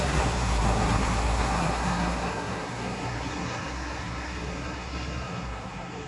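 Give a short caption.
Road traffic with a low engine rumble from passing vehicles, including a bus.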